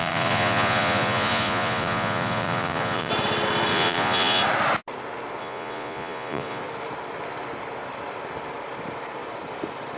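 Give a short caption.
Motorcycle carrying two riders running along a rough road.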